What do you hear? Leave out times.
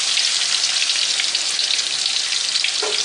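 Blended onions frying in hot oil in a pan.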